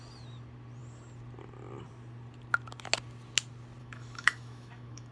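A few sharp plastic clicks, about five between two and a half and four and a half seconds in, as lipstick tubes are handled, over a steady low hum.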